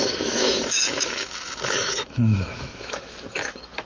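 A person eating a piece of beef from short-rib soup, with loud, wet mouth noises for about two and a half seconds close to the microphone, then an appreciative 'mm'.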